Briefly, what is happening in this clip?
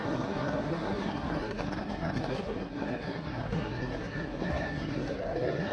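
Cabin sound of a Scania CityWide 12 LF CNG city bus under way. The engine and drivetrain run steadily over road and body noise, with a whine that slowly rises and falls in pitch as the bus's speed changes.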